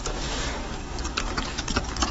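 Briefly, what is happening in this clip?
Typing on a computer keyboard: irregular runs of keystrokes.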